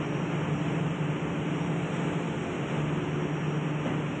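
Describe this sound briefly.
Steady, loud drone of a ship's engine-room machinery.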